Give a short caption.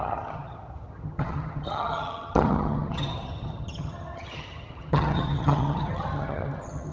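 A volleyball being struck during a rally.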